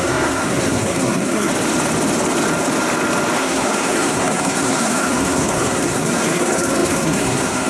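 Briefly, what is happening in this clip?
U.S. Coast Guard Jayhawk helicopter running on the ground with its rotor turning: a steady, unbroken rotor and turbine noise with a steady high-pitched whine over it.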